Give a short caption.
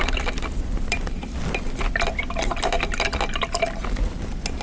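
Paintbrush being swished and rinsed in a glass jar of water, faint, with a run of light irregular clicks and taps.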